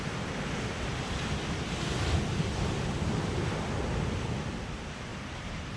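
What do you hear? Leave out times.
Small ocean waves breaking and washing up on a sandy beach.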